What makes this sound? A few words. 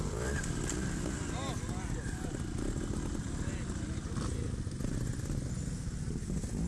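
motorcycle engine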